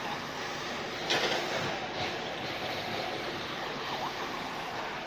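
Fire engine's engine running steadily, with a single sudden sharp knock about a second in.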